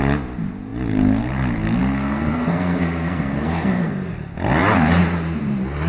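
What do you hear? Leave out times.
250cc four-stroke motocross bikes running on the track, engine notes rising and falling as riders open and close the throttle.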